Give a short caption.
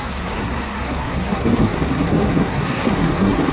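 Scania R580 V8 tractor unit pulling a heavy multi-axle trailer slowly over rough ground.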